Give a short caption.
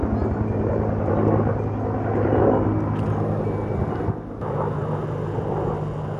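Bell UH-1 'Huey' helicopter flying overhead: the main rotor beating in fast, even pulses over a steady engine hum.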